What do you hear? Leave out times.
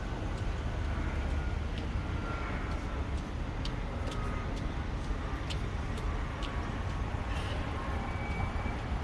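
Steady rumble of congested road traffic running close by.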